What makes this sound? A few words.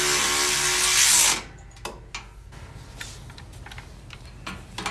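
cordless ratchet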